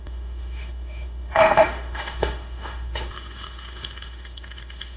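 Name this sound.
coffee pouring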